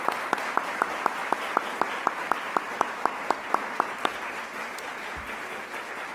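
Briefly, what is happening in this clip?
Audience applauding.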